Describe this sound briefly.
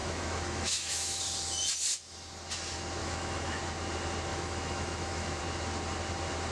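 Stationary diesel passenger locomotive idling at close range: a steady low engine drone under a constant hiss.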